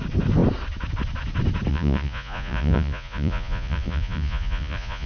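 Hunting dog panting fast and hard, close to the microphone, with a low wind rumble underneath.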